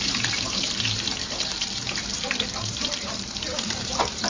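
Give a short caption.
Floured chicken pieces frying in a pan of hot oil: a steady sizzle, with a fork scraping as the pieces are turned.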